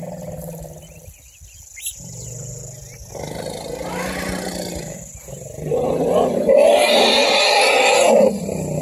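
African elephants calling: low rumbling calls at first, growing into loud roars from about six seconds in.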